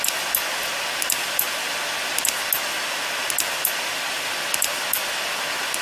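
Computer mouse buttons clicking in small clusters of sharp clicks, roughly one cluster every second or so, as the mouse drags a 3D view round. A steady faint hiss lies under the clicks.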